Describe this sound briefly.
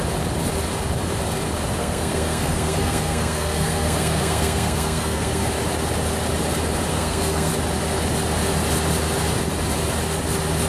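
Golf cart driving at a steady cruising speed: a constant low motor hum under a steady rush of wind and road noise.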